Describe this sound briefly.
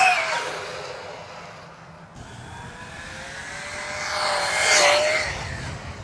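Arrma Typhon Grom RC truck with a KingVal brushless motor and ESC running at high speed.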